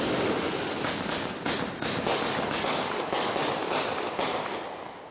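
Aerial fireworks going off: a sudden loud bang, then a dense run of sharp pops and bangs for about four seconds that fades away near the end.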